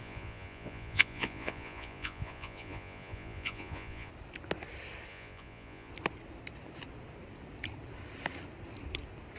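A person eating cherries with a metal spoon from a plastic tub: quiet chewing with scattered sharp clicks of the spoon against the tub, the sharpest about a second in, and a brief burst of noise near the end.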